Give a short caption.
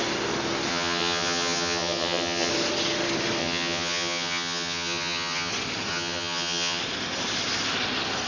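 Steam locomotive working a passenger train across a bridge: a steady, even rumble of the engine and rolling cars that holds at one level throughout.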